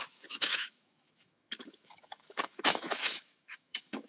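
Hands rustling and scraping through crumbly foam packing and plastic stretch wrap, in several short scratchy bursts; the loudest come near the start and about three seconds in.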